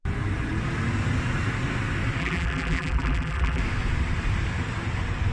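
Low, steady rumble of a large lorry's engine as it drives slowly along the road, mixed with wind on the microphone.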